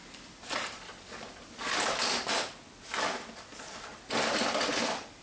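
A cardboard model-house kit box being handled and opened, with rustling and scraping in four or five short bursts; the loudest comes about one and a half seconds in.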